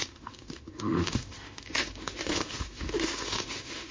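Plastic wrapping crinkling and tearing as a box of trading cards is unwrapped and opened, in irregular rustles with a few sharp clicks of handling.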